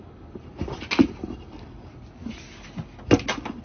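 A loose rubber Onewheel tire being handled and set down on a workbench: two sharp knocks about two seconds apart, with smaller taps and a brief rubbing scrape between them.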